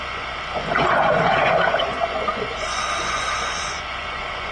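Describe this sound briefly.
Scuba regulator breathing, heard close by.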